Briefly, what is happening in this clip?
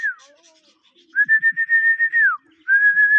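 A person's whistling.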